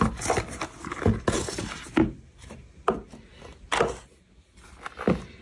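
Unboxing handling noise: a zippered hard-shell carrying case is lifted out of a cardboard box and set down and slid on a wooden desktop, giving a string of light knocks and scuffs, about eight in all.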